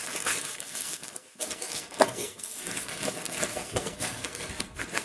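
Plastic courier mailer and foil pouch crinkling and rustling as they are handled and opened by hand, in short irregular rustles.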